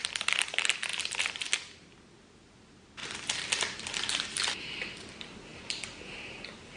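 Plastic snack-bar wrapper crinkling as it is opened and peeled back, in two bouts of crackling with softer rustles after.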